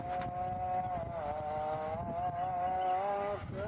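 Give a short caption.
Track-measurement rail car running along the line with its engine and wheels rumbling on the rails. Its horn sounds in long, wavering blasts.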